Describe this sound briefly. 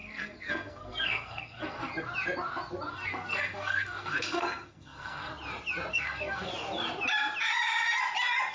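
A flock of young crossbred chickens (pelung, bangkok and ketawa crosses) clucking and giving short falling calls throughout.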